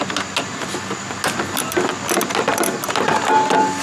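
Ratchet wrench clicking in short quick runs, with metallic clinks, as 10 mm bolts are worked loose.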